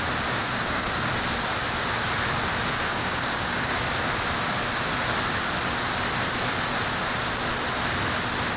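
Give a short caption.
Steady loud wind rush over the microphone of a camera mounted on a low-flying model aircraft, with a faint steady motor hum underneath.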